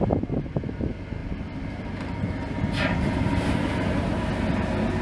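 The VS300 hose-fed pumping unit running steadily with an even mechanical noise; a brief falling whistle comes about three seconds in, followed by a faint steady tone over the running noise.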